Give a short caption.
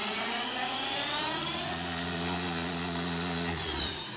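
Align T-Rex 600E electric RC helicopter spooling up.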